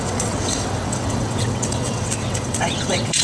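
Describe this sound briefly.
Outdoor background with a low, steady hum that shifts in pitch a few times, and faint scattered ticks.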